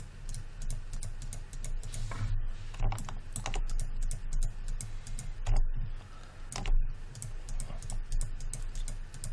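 Irregular clicks and taps from a computer mouse and keyboard, as a Paint Effects brush is clicked and dragged and the B key is pressed, over a low steady hum.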